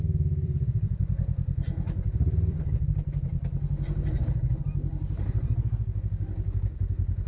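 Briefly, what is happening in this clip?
Polaris RZR side-by-side's engine working at low speed, revving up and easing off in short bursts as it crawls over rock ledges. A few knocks and clatter come from the machine and rocks along the way.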